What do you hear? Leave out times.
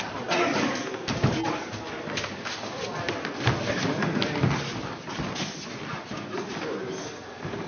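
Two men grappling barehanded on floor mats: repeated thuds, stamps and scuffs of feet and bodies colliding, with voices in a large hall.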